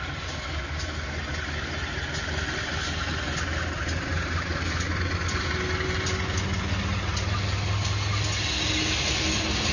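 KAI CC201 diesel-electric locomotive running as it approaches and passes close by, its engine growing louder to a peak about two-thirds of the way in, with a regular light clicking.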